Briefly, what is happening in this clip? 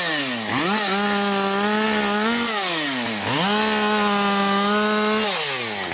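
Husqvarna 550 XP two-stroke chainsaw at high revs, cutting through firewood logs one after another. The engine pitch sags as the chain bites into each cut and climbs back as it clears.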